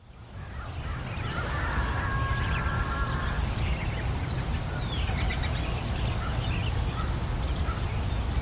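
Outdoor ambience of birds calling over a steady low background rumble, fading in at the start. A call with several held tones comes about one and a half seconds in, a high whistle falls in pitch about four seconds in, and scattered high chirps follow. The ambience cuts off suddenly near the end.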